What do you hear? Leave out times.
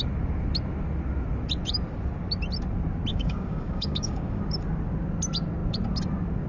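European goldfinch singing.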